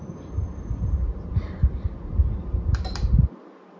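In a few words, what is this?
switch click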